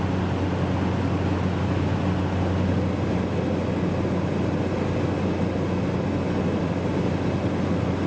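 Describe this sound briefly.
Steady in-flight drone of a de Havilland Otter floatplane's engine and propeller, heard from inside the cabin: a constant low hum with a thin high whine above it.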